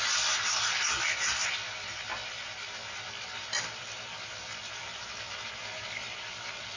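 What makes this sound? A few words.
frying vegetables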